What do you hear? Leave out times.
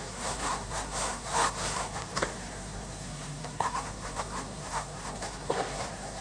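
Watercolour pencil scratching over watercolour paper in short, irregular strokes, over a steady low hum.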